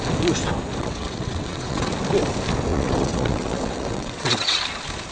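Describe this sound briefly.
Cross bike rolling over a rough gravel track: a steady rough rumble of the tyres on loose stones.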